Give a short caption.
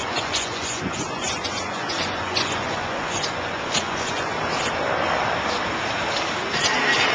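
Outdoor ambience: a steady hiss that swells and fades several times, with scattered light clicks.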